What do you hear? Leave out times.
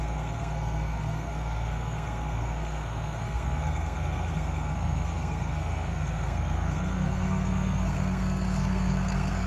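Heavy diesel farm-machinery engine running steadily.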